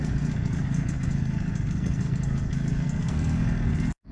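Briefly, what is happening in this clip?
Small tiller outboard motor on an aluminium fishing boat running steadily just after being pull-started.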